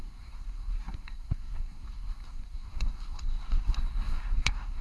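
Handling noise of a camera strapped to a Saarloos wolfdog's back: rapid low knocks and rubbing as the dog moves, with water sloshing as it wades out of shallow water onto the bank.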